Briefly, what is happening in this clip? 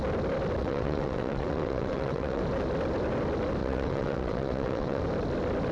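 Light single-engine propeller aircraft in flight, its engine and propeller running loud and steady without change, heard from a camera mounted outside on the airframe.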